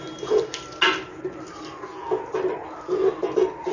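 Wooden spoon stirring a wet beef curry in an aluminium pressure cooker, with soft scrapes and knocks against the pot.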